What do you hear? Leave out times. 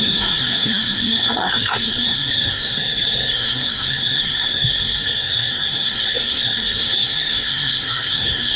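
Steady, high-pitched insect chorus droning without a break, with a few short crackles now and then.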